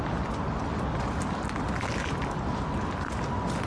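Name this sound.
ambient noise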